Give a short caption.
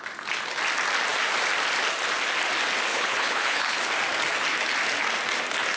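An audience of students and staff applauding in an assembly hall.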